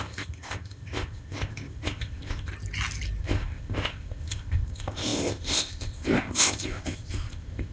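Close-up eating sounds: wet chewing and mouth clicks on rice noodles in curry broth, with louder slurps of noodles a little past the middle and again near the end.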